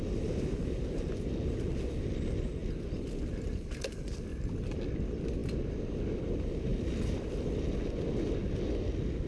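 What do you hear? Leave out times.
Wind buffeting a helmet-mounted camera's microphone during a fast mountain-bike descent on a dirt trail, a steady low rush mixed with tyre noise, with a few sharp clicks from the bike.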